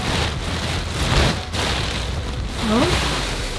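Plastic bags and nylon sleeping bags rustling and crinkling loudly as they are gathered up and carried.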